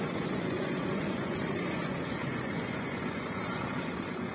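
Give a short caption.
Freight train of tank wagons running on the rails as it pulls away, its rumble slowly fading.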